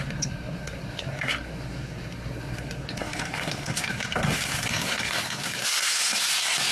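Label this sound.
frying food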